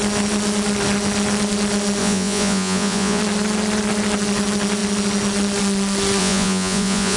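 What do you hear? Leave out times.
F330 quadcopter's brushless motors and propellers humming steadily as it flies, heard from the onboard camera.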